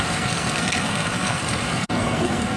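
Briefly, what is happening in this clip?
Chicken strips and diced onion and garlic sizzling in hot oil in a frying pan and a pot, a steady sizzle. Several sharp knocks of a wooden spatula against the pan break in.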